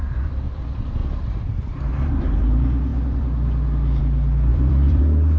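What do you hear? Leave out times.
The Dutch barge's inboard engine running with a steady low hum.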